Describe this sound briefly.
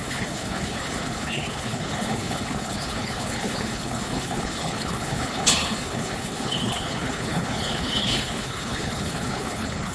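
A large pot of garlic-ginger paste and green chillies frying in oil: a steady sizzling rush, with occasional sharp clinks of the metal ladle against the pot.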